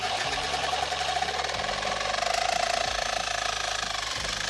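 Electric reciprocating saw starting up suddenly and then running steadily as its fine-tooth blade cuts through a thin-walled bamboo tube, a loud rapid buzzing rattle.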